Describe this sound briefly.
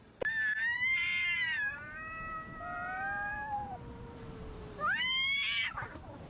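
Cats yowling at each other in a standoff: long, wavering caterwauls that slide down in pitch and overlap.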